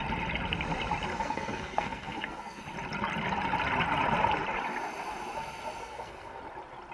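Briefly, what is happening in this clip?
Scuba divers' exhaled bubbles from their regulators, heard underwater.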